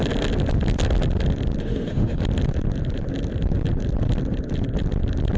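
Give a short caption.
Loud, steady wind rumble buffeting the microphone of a bicycle-mounted camera while riding.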